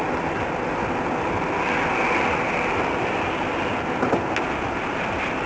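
Steady road and engine noise of a car driving, with a couple of short clicks a little past four seconds in.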